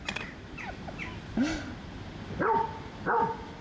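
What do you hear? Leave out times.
Cats meowing: a run of short calls.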